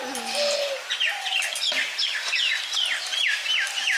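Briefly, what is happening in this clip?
Birds calling.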